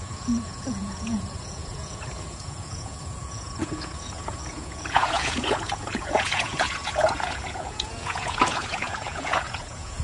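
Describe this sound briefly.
Muddy shallow water splashing and sloshing as a person wades and gropes with her hands for fish, in irregular bursts with quieter stretches between.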